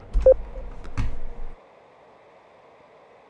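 Amateur radio repeater tail after a transmission ends. A short beep and a couple of clicks come over a low rush for about a second and a half, then the channel drops to near silence. Just before the end the next station keys up with a steady low hum.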